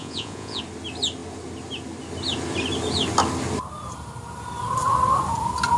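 Young chicks peeping: many short, high, falling peeps, several a second. About three and a half seconds in, the peeping gives way to an adult chicken's single long, drawn-out call, which swells and holds for about three seconds.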